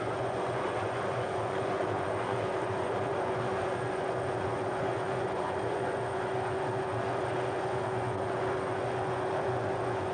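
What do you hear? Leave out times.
Helicopter running on the ground: a steady engine whine holding one pitch over a continuous rushing noise, unchanged throughout.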